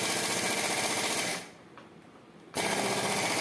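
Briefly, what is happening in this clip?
A pneumatic tool runs loud and steady.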